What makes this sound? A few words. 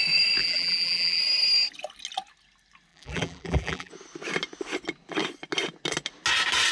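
kettle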